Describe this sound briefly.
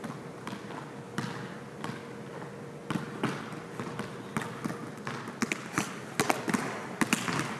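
Basketball being dribbled hard and fast on an indoor court floor.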